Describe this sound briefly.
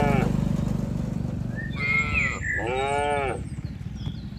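Cattle in a herd mooing.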